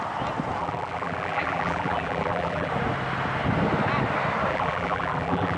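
Indistinct background voices over a steady outdoor hiss, with no clear distinct sounds standing out.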